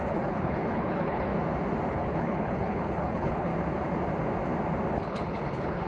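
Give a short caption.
Steady rushing cabin noise of a Boeing 777 airliner in flight.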